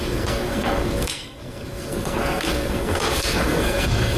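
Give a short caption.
Scattered clicks and knocks from handling a plastic water bottle and moving against a wooden witness stand.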